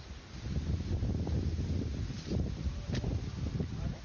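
Wind buffeting a handheld phone's microphone as it is carried over grass and rocks: an uneven low rumble with rustling and handling noise, and a couple of sharp clicks in the second half.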